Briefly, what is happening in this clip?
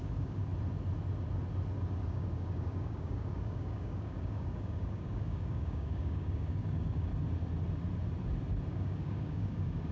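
Cabin road noise of a car cruising on a highway: a steady low rumble of tyres and engine, with a faint steady high tone above it.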